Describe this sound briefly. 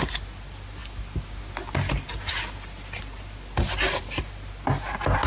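Paper and card being handled: photobook pages turned and a card insert picked up. Soft rustles and scattered light taps.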